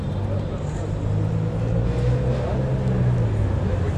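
A vehicle engine running close by, a low rumble that grows a little louder in the first second or two, over street noise.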